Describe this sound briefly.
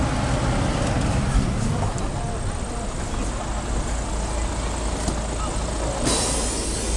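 City bus running close by.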